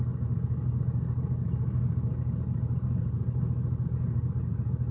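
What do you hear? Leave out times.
A steady low mechanical hum from a running machine, unchanging throughout.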